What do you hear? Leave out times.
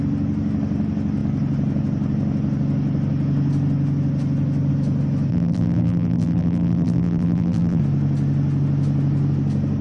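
Tugboat's diesel engines running steadily under way on a sea trial: a loud, even drone over the churn of the propeller wash at the stern. The propeller thrust is strong.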